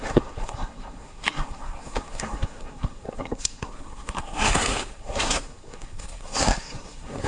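Close-miked biting and chewing of soft, foamy frozen ice (freezer-frost foam ice): a dense run of crisp crackling crunches, with the loudest bites a little past the middle.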